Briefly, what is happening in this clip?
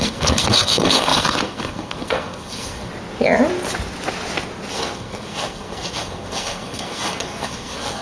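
A damp cotton rag rubbing over faux-suede baby carrier fabric in short strokes.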